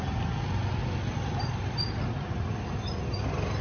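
Steady low engine rumble of motorcycles and scooters riding up a steel ramp onto a ferry.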